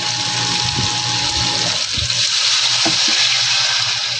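Soy-sauce and calamansi marinade being poured into a hot pan of sautéed onions, hissing and sizzling steadily as the liquid hits the pan.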